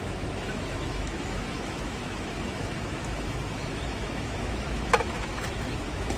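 Open wood campfire with steak cooking over it: a steady hiss, broken by one sharp pop about five seconds in and a fainter one half a second later.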